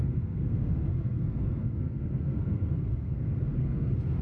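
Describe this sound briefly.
Jet airliner cabin noise on the landing approach.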